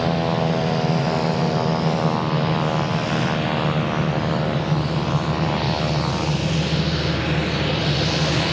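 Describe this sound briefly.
Rolls-Royce 250 turboprop of a Cessna P210N Silver Eagle conversion running at taxi power, with a thin, steady high turbine whine over the propeller's hum.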